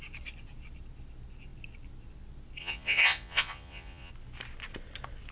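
A small hand-held paper hole punch snapping through paper once, a sharp click about two and a half seconds in, with lighter clicks and paper handling around it.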